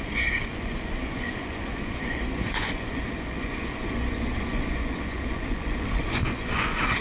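Stunt scooter rolling on asphalt: a steady rush of wheel and wind noise, with three sharp clacks of the scooter striking the pavement, one about two and a half seconds in and two close together near the end.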